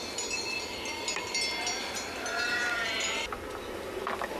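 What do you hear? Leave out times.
Alpine ibex sparring: a few sharp single knocks.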